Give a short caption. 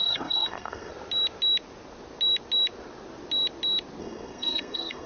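DJI Mini 2 remote controller sounding its return-to-home alert.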